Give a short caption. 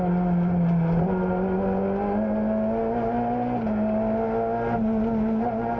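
Engine of a Renault rally car heard from inside the cockpit, running hard at high revs.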